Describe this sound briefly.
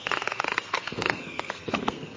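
Fireworks display: rapid, overlapping cracks and bangs of aerial shells bursting, over high whistles that glide down in pitch.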